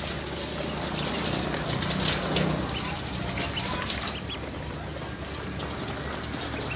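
A group of ducklings peeping in short, high, scattered calls while they peck at feed in a plastic tub, over a steady low rumble.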